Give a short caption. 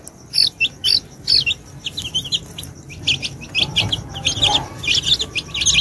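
Chicks peeping non-stop, many rapid high-pitched cheeps overlapping, with a hen clucking low now and then.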